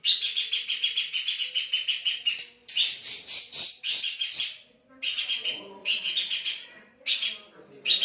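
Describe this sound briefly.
Caged pelanduk semak, a babbler, singing continuously.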